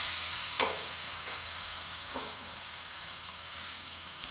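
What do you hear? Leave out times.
Raw spatchcocked chicken sizzling on hot gas-grill grates, a steady hiss, with a few sharp clicks of metal tongs against the meat and grates.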